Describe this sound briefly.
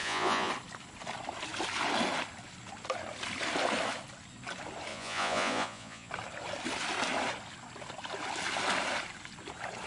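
Plastic bucket bailing muddy water by hand.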